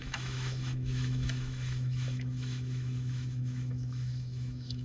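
Steady low hum of a boat's motor, with one sharp click about a third of a second in.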